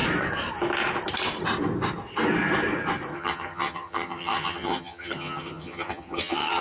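Golden retriever panting close to the microphone, about two breaths a second.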